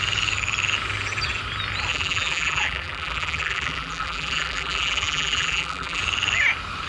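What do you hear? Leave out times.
Chorus of swamp frogs calling: a steady trilling band under evenly repeated calls.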